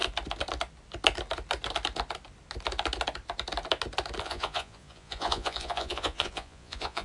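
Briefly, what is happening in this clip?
Typing on a ROYCHE Disney Mickey Mouse retro membrane keyboard with round typewriter-style keycaps.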